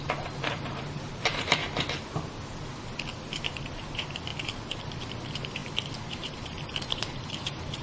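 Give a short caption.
A Eurasian red squirrel gnawing and chewing a walnut piece held in its paws: a faint, quick run of tiny crunching clicks.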